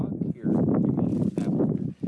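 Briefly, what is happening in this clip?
A man talking, his words not made out.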